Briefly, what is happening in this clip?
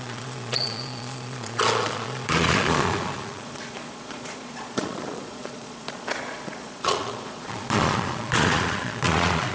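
A basketball bouncing on a hardwood gym floor during dribbling and shooting drills. Irregular sharp thuds ring on in the big hall, some coming in quick runs of two or three.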